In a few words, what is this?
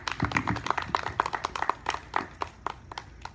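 applause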